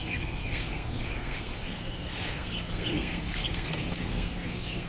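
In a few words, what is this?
outdoor ambience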